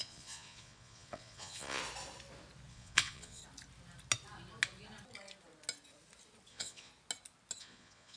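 A metal spoon clinking and scraping against a plate as it stirs rice into a saucy seafood dish. There are a dozen or so irregular sharp clinks.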